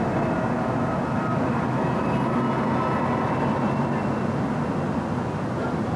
Soundscapes > Urban
Late afternoon in my neighborhood. Thunder is very rare here, so it was nice to capture one, about 20 minutes later it starts to rain. Various people go about their day with a constant stream of traffic as always.
field-recording, cars, rain, ambience, city, street, thunder, noise, vehicles, traffic, urban